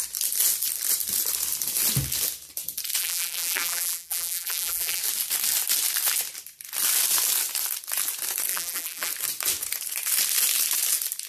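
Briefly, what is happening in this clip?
Clear plastic film wrap being pulled and peeled off a cosmetic vanity case by hand, crinkling and crackling in a run of bursts with a few short pauses.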